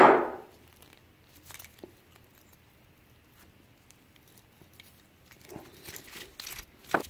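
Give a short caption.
Metal clinking and clattering of a spanner and a steel bearing puller being fitted and worked on a ball bearing in a reel mower's side frame, in separate bursts with quiet gaps between.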